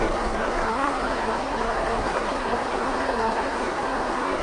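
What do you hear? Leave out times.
Eel River running fast and shallow over gravel: a steady rushing of water.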